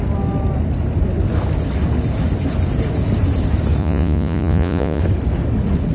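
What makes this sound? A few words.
fish splashing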